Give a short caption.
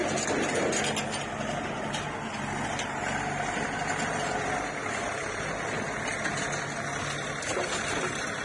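Diesel engines of farm tractors and a JCB 3DX backhoe loader running steadily.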